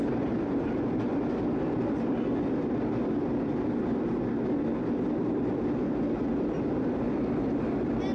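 Vintage R1-9 subway cars running at speed through a tunnel, heard from inside the car: a steady, loud rumble of wheels on rail.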